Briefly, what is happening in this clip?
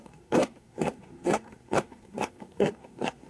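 Close-miked crunching of pickled daikon radish being bitten and chewed.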